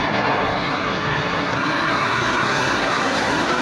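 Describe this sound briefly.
Road traffic: vehicles passing one after another, each a swell of noise that rises and fades.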